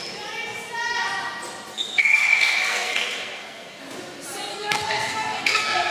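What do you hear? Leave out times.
Netball game in a large hall: players' voices shouting and calling, with occasional thuds of the ball.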